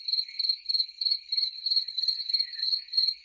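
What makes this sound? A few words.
cricket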